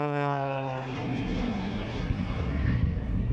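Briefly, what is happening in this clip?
Aerobatic propeller plane's piston engine running hard in a pass.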